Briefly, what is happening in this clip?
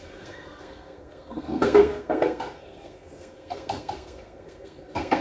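Slotted metal skimmer clinking and knocking against a glass bowl of fried dough balls, in a few short clatters.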